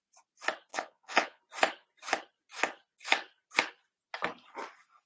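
Kitchen knife chopping a peeled apple on a plastic cutting board: about eight even knocks, roughly two a second, then a few lighter cuts near the end.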